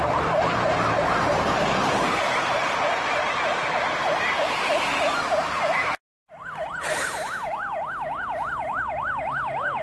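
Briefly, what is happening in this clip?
Fire engine sirens passing.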